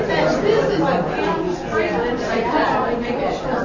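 Indistinct talk: several people chatting, too unclear to make out words.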